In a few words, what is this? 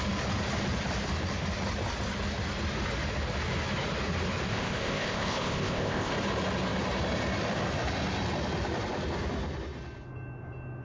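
train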